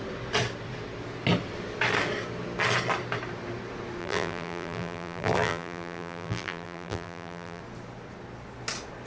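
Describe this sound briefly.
Small metal tool and other objects handled and set down on a desk.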